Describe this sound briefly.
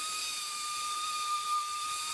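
Orbital sander running steadily against the cast-iron knee of a Bridgeport mill: a high, even whine over a hiss.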